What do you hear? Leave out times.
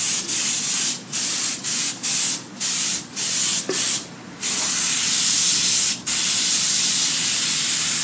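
Airbrush spraying in many short bursts as its trigger is pressed and released over and over.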